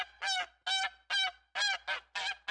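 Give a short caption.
Animal calls in three stretches.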